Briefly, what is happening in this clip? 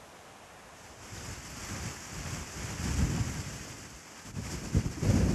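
Wind buffeting the microphone.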